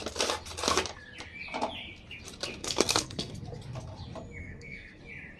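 Plastic blister tray and cardboard toy box crinkling and rustling in a string of quick crackles as an action figure is pulled out, then quieter handling.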